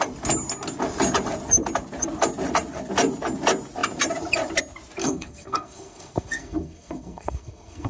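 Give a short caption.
Irregular metal clicking and clanking as a fitting on the tractor's plough hitch is tightened with a wrench.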